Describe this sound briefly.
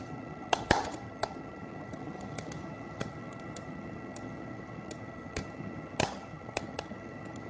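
Split wood crackling and popping as it burns in a BioLite wood stove: irregular sharp snaps, a few of them loud, over the steady whine of the stove's small built-in fan.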